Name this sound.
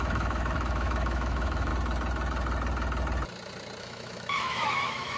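tractor engine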